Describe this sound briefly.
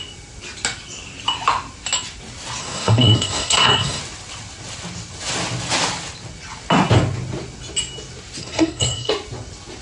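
Steel kitchen utensils clinking and knocking: a spoon striking a small steel cup and containers being picked up and set down. The sound comes as a series of separate clinks, some ringing briefly.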